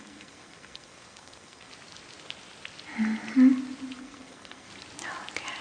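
A woman's soft voice in a near-silent room: a short, low, closed-mouth hum about three seconds in and another brief soft vocal sound around five seconds in, with a few faint ticks before them.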